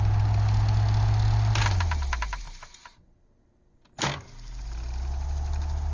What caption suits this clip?
reel to reel tape machine start stop rewind ffwd close no wind noise
machine, reel, stop, start, ffwd, tape, rewind